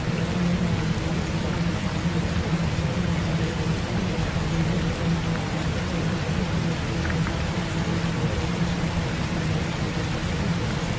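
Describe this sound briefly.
Steady rain-like hiss with a faint low hum beneath it, unchanging throughout: the audio bed of a subliminal track, with spoken affirmations layered under it.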